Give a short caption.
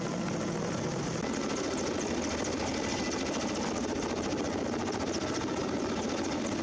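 Firefighting helicopters flying overhead: steady rotor and turbine engine noise, which changes abruptly several times.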